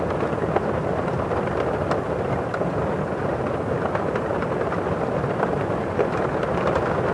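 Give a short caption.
Steady rain falling on leafy plants.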